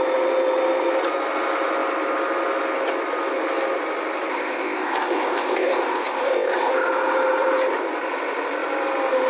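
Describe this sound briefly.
JCB backhoe loader running steadily with a whine while its backhoe bucket digs soil.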